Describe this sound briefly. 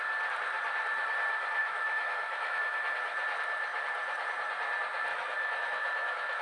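Model train running on the layout track, a steady rolling, mechanical noise with a thin high tone over it.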